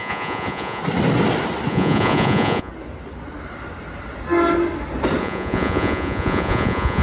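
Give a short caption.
Horns of JR Kyushu limited express electric trains in short edited clips.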